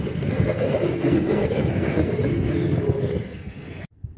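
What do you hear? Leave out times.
Class 743 diesel locomotive 743.010 and its train passing close by, with loud rolling noise and high-pitched wheel squeal on the curved track.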